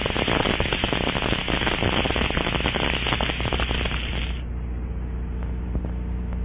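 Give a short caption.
Dense crackling over a hiss, heard through an Ultraprobe 2000 ultrasonic leak detector: residual fuel in a pressurized wet fuel cell being forced out through a leak hole.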